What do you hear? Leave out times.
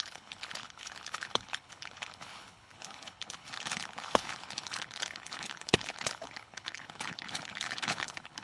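Crinkling and rustling of something crinkly being handled, with many scattered sharp clicks and snaps.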